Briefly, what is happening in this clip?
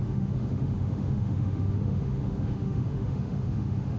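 Car engine and road noise heard from inside the cabin: a steady low drone while driving slowly in traffic.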